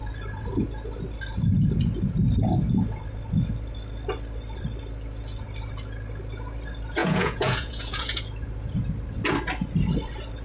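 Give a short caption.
JCB 3DX backhoe loader digging and tipping soil, its engine a steady low hum underneath.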